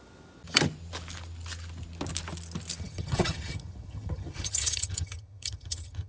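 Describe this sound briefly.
Car keys jangling and clattering in the hand, with many small clicks and rattles, over a faint low hum inside the car.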